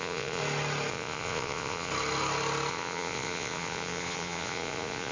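Reciprocating saw running steadily, its blade cutting through the boiler's iron pipe, with a steady motor hum under the grinding of the cut.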